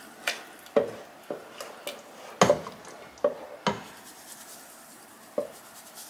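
Wooden spoon stirring cooked crushed strawberries in a stainless steel pot, with short sharp knocks against the pot roughly every half second for about four seconds and one more near the end.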